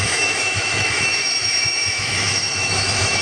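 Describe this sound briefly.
Continuous jet turbine whine from a Boeing 747-400F freighter on the ground, with steady high-pitched tones over a rushing noise.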